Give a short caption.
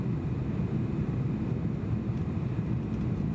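Steady in-flight cabin noise of a Boeing 747-400 heard from a window seat over the wing: the even, low rumble of its four jet engines and the rush of air past the fuselage, unchanging throughout.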